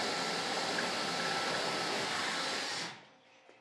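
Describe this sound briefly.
An electric, motor-driven air tool runs with a steady rushing whir.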